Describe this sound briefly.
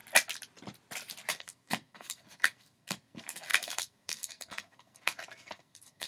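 Foil-wrapped trading card packs being pulled out of a cardboard hobby box and stacked, with irregular sharp crinkles and clicks of the wrappers and the box.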